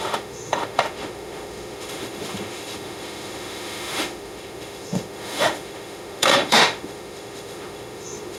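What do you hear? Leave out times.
Scattered light taps, clicks and scrapes of a hand-held paint spreader working wet acrylic paint along a canvas edge, over a faint steady hum.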